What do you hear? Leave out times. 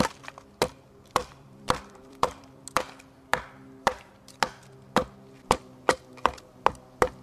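Hatchet hewing a split birch log on a wooden chopping block.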